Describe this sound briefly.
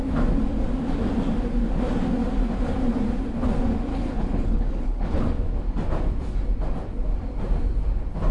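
Running sound of a Meitetsu 4000 series electric multiple unit under way.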